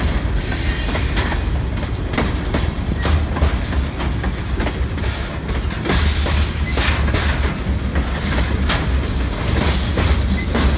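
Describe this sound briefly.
Freight train cars, mostly covered hoppers, rolling past close by: a steady low rumble of steel wheels on rail, with frequent clicks and clanks throughout.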